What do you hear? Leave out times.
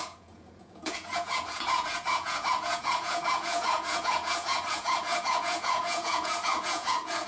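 Hand fretsaw (jeweller's saw) cutting a thin metal plate.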